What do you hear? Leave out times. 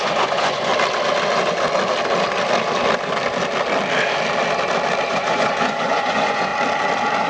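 Radio-controlled model tugboat's engine running steadily as the boat cruises.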